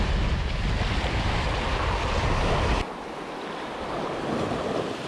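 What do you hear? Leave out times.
Sea surf washing around a rock.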